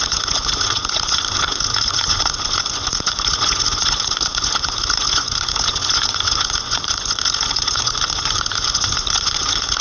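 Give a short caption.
Heavy rain falling steadily, a dense patter of drops striking close by, over a low steady rumble.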